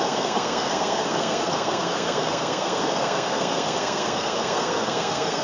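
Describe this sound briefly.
Steady, even rush of water from a creek waterfall in a rocky canyon.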